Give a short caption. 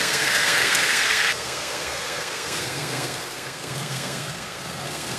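HO-scale slot-car big rigs running on a plastic slot-car track. The small electric motors and running gear go louder as a rig passes close and fall away again, several times over, with a few sudden jumps in level.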